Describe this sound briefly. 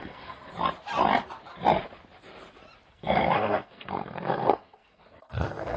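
Pigs grunting in short, irregular bursts.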